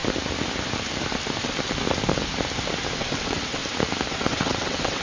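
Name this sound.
rain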